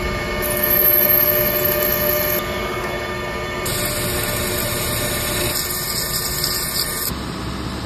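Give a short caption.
Metal lathe running while a carbide insert tool turns and faces a spinning metal workpiece: a steady whine of motor and gearing under the hiss of cutting.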